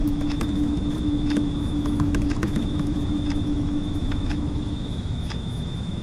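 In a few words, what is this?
clock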